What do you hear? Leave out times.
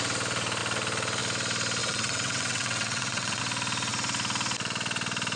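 Kubota single-cylinder diesel engine of a Quick two-wheel hand tractor running steadily while its rotary tiller churns through wet rice-field soil.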